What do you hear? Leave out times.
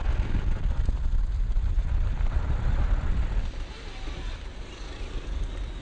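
Car on the road.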